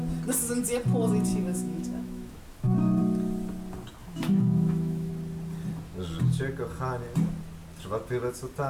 Westtünnen, Hamm, Germany - Anna's Songs...
…and continuing till dawn…
more songs at